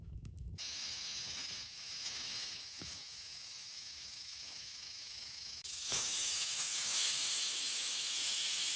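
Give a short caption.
Pressure cooker venting steam through its valve.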